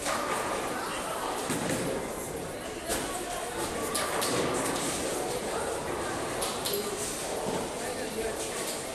Play Center/Joypark Field Recording at Shopping Mall
The sound of the Play Center inside a shopping mall in Istanbul, Turkey.
You can hear sounds like bowling, people, air hockey.
I recorded this sound with my mobile phone.
You can use this sound any way you want.
air-hockey, airhockey, ambience, ambient, basketball, bowling, children, field, field-recording, gamecenter, joypark, kids, mall, people, play, playcenter, recording